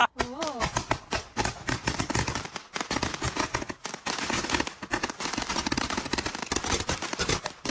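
Handheld multi-shot firework tube firing shot after shot into the air, a dense, unbroken run of rapid pops and crackle that starts about half a second in. A voice cries out just before it begins.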